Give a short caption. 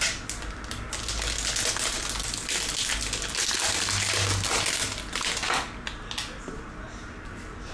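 Plastic shrink wrap being cut and torn off a trading card box.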